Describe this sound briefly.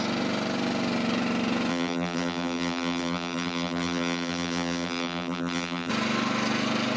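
Neva walk-behind tractor's single-cylinder four-stroke petrol engine running steadily while it pulls a cart loaded with logs.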